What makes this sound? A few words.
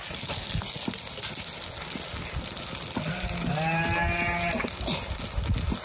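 livestock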